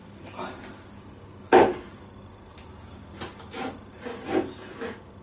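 Green plastic bucket handled and set down on a kitchen worktop: one sharp knock about two seconds in, then a few softer knocks and rubbing as it is moved into place.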